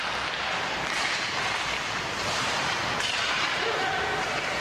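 Ice hockey play heard in a rink: a steady noisy din of skates on ice and the crowd, with occasional sharp cracks of sticks and puck.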